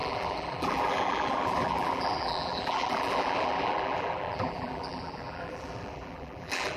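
Racquetball being played: sharp cracks of racquet on ball and ball off the walls, echoing in the enclosed court. Two loud hits about a second and two and a half seconds in, then lighter knocks near the middle and near the end.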